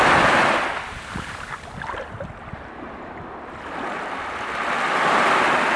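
Small waves breaking and washing up a sandy beach: a loud wash of surf right at the start that ebbs away, then the next wave building and rushing in from about three and a half seconds in.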